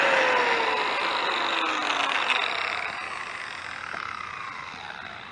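Electric angle grinder winding down after being switched off, its whine falling in pitch and fading steadily over several seconds.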